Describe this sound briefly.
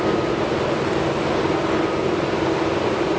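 Tobu 6050 series electric train running steadily at speed, heard from inside the passenger car: a constant running noise of motors and wheels on rails, with a faint steady tone above it.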